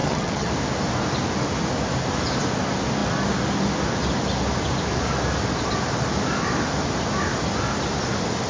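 Steady outdoor background noise, with a few faint, short bird calls about six and a half seconds in.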